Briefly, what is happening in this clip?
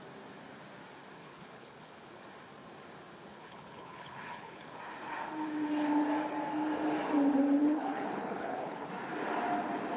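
Airbus A220-300 jet airliner with Pratt & Whitney geared turbofan engines rolling past on the runway.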